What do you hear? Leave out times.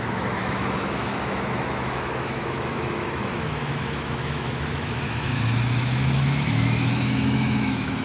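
Road traffic: cars driving past one after another on a multi-lane street.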